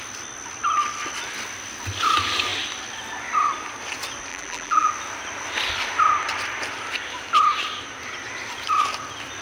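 An animal's short call repeating at an even pace, about once every second and a half, over a faint steady high tone. A few brief bursts of rustling come in between.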